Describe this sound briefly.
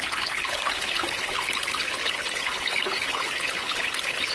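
Small shallow stream trickling steadily over rocks and moss, with water running into a bandana-covered container held in the flow.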